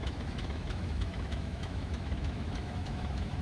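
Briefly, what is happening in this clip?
Rumely OilPull tractor engine running with a steady, rapid exhaust beat and a heavy low rumble as the tractor drives slowly past.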